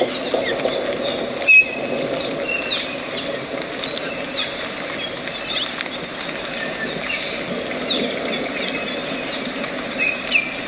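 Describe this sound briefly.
Small paintbrush dabbing and stroking acrylic paint on a stretched canvas, making soft short scratches, against a steady background hiss and repeated small high chirps.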